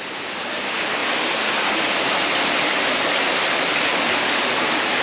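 Artificial waterfall in a pool area, a steady rush of falling water splashing into the pool that grows louder over the first second or so, then holds.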